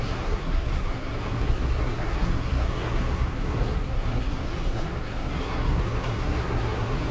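Mercedes-Benz city bus driving in heavy rain, heard from the driver's seat: a steady low engine rumble under the hiss of tyres on the wet road and the rain.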